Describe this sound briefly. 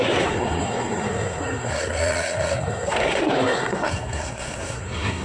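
Electrofishing poles dipping and sweeping through shallow canal water.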